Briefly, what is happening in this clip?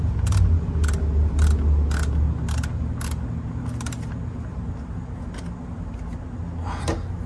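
A 3/8-inch ratchet with a 10 mm socket clicking as it is worked back and forth, tightening the ignition coil hold-down nuts.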